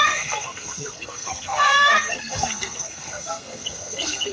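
A chicken calling twice, one short call at the very start and another about two seconds in.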